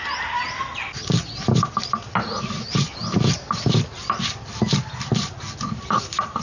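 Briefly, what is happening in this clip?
A hand-held block pounding garlic cloves on a wooden board.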